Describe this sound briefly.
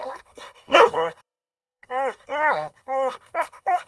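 A puppy whimpering and yipping in a string of short cries that rise and fall in pitch.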